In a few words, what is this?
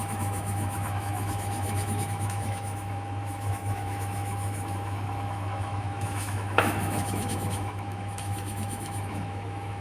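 drawing on paper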